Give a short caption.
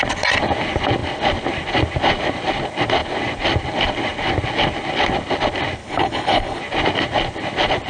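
Continuous rubbing and scraping of jacket fabric against a body-worn camera as the handler walks.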